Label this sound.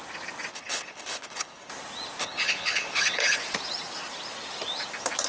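bird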